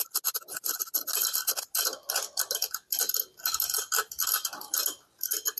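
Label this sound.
thread tap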